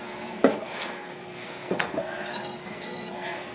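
Gymboss interval timer giving two short high beeps about half a second apart, signalling the change of interval. Two dull knocks earlier, the first the loudest sound.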